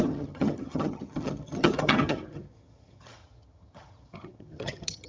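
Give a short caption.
Renault Megane power door lock assembly and its cables handled and worked out of the metal door shell: irregular plastic clicks, knocks and rattles.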